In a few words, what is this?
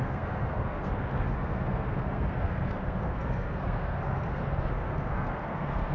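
background noise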